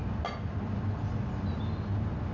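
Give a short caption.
Wooden spoon clinking against a glass mixing bowl while soft pâté is stirred and scraped out.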